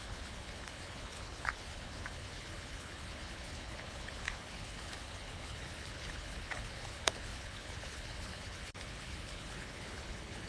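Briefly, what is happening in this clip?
Steady rain-like hiss with a few scattered sharp ticks.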